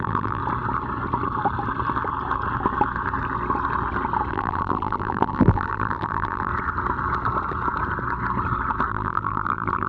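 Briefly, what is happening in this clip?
Steady hiss and bubbling of aquarium water full of air bubbles.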